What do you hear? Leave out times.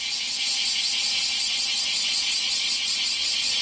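Bombardier Dash 8 Q400 turboprop on landing approach: a high-pitched propeller whine with a fast pulsing buzz over several steady engine tones.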